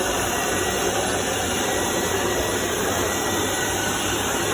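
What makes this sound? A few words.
robot vacuum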